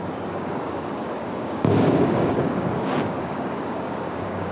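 Aerial fireworks display: one firework shell bursts with a single sharp bang a little under two seconds in, followed by a long rolling echo, over a steady low rumble from the display.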